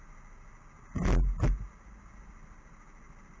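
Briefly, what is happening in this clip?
Rental go-karts at a standing race start, heard from onboard one kart in an indoor hall.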